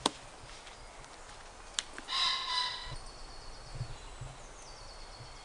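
A single sharp click, then woodland birds calling: a harsh call of under a second about two seconds in, followed by thin, high trilling calls of a songbird.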